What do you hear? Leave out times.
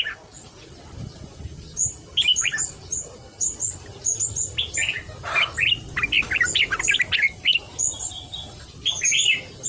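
Red-whiskered bulbul singing.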